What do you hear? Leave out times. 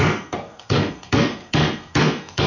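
A hammer driving 10-ounce upholstery tacks through a strap of heavy leather into a wooden chair frame, fastening the spring edge wire.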